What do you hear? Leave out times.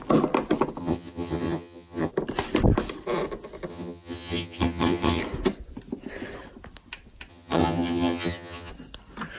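Clicking and scraping of a plastic card being worked through the double-sided adhesive under a car's third brake light to pry the lamp free, with four sharp plastic knocks spread through it.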